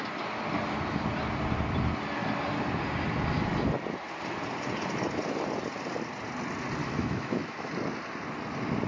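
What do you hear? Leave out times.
Heavy diesel earthmoving machines, an excavator and dump trucks, running at work, with scattered knocks and clanks of soil and rock.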